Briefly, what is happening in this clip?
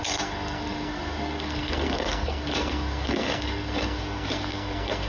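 Homemade peanut peyek, a crisp fried cracker, being broken and crunched in the mouth while chewing.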